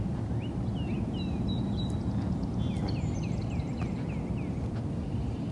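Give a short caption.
Outdoor ambience: a steady low rumble.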